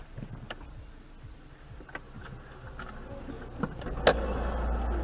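Car sounds just after a collision ahead: a steady low engine-like hum with scattered knocks and clicks. About four seconds in comes a sharp clunk, and a louder low rumble follows.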